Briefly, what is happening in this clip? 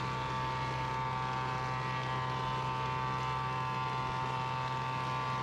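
Electric woodworking power tool's motor running steadily with a hum and whine.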